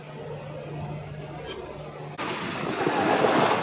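A faint low steady hum, then an abrupt change about two and a half seconds in to the louder wash of small waves breaking on a sandy shore, with wind on the microphone.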